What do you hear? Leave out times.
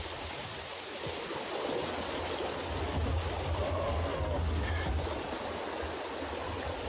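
Shallow river rapids rushing steadily around a canoe.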